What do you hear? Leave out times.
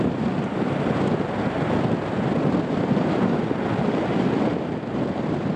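Boeing 737-800's CFM56-7B jet engines at takeoff thrust during the takeoff roll and climb-out, a steady rushing jet noise mixed with heavy wind buffeting the microphone.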